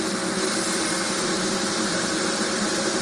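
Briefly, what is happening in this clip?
Belt grinder running, its abrasive belt grinding a steel knife blade: a steady machine hum under a continuous hiss.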